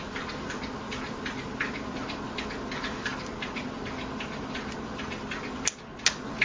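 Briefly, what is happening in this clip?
Light, irregular clicks and taps of small plastic parts being handled and worked at a tabletop.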